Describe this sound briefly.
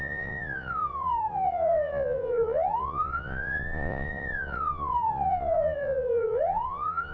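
Police siren on a slow wail.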